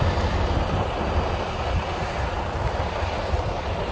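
Wind buffeting the phone's microphone outdoors, a steady low rumble without a clear pitch.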